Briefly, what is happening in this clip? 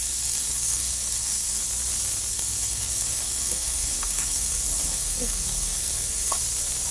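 Jeweller's saw blade cutting a metal monogram pendant on a bench pin.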